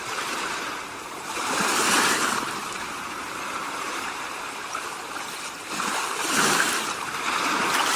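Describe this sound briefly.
Sea surf washing onto the shore.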